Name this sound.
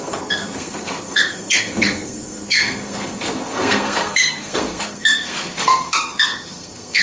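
monkey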